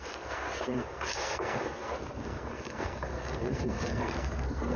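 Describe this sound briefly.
Wind buffeting and fabric rubbing on a phone microphone taped to a cyclist's shirt while the bike coasts fast downhill, a dense rushing crackle.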